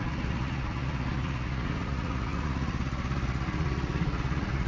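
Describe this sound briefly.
Single-cylinder four-stroke GY6 150cc scooter engine idling steadily.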